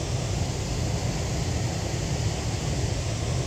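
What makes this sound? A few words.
stream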